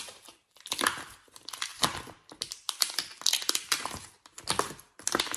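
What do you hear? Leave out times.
Thin plastic palette tray crackling and crinkling as fingers press into its paint-filled wells, mixed with the sticky squishing and popping of slime being pressed and kneaded.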